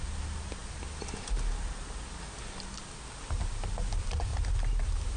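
Computer keyboard typing: scattered, soft keystrokes at an irregular pace over a low steady hum.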